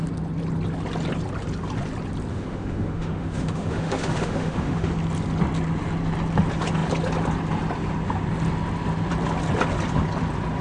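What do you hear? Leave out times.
Harbour tour boat's engine running with a steady low drone.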